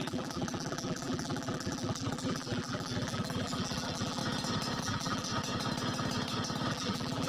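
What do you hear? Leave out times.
Yamaha 125ZR's two-stroke single-cylinder engine running through a custom chrome exhaust pipe, a fast steady pulsing.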